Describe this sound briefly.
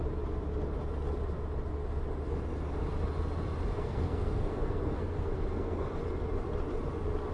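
1999 Suzuki Hayabusa's inline-four engine running at a steady cruise, heard through a helmet-mounted camera mic along with wind rush. The level stays even, with no clear revving or gear changes.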